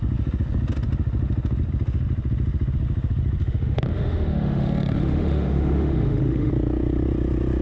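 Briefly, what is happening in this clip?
2019 KTM 450 dirt bike's single-cylinder four-stroke engine running under changing throttle on a trail ride.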